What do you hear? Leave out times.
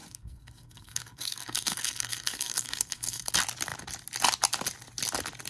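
A 2021 Topps Stadium Club baseball card pack wrapper being torn open and crinkled.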